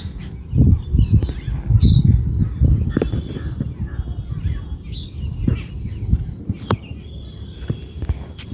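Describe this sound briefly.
Jungle babblers calling.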